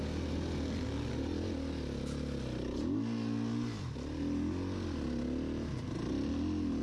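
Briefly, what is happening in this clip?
KTM dirt bike engine revving hard as it rides through soft sand, the pitch climbing and falling again and again with the throttle.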